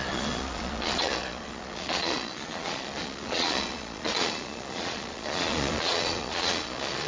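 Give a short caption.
Passenger train coaches pulling away from a station platform, their wheels knocking over rail joints, the knocks coming closer together as the train gathers speed.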